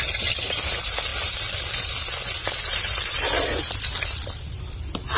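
Fish pieces sizzling in hot mustard oil in an iron karahi, a steady frying hiss that fades about three and a half to four and a half seconds in as the pieces are lifted out.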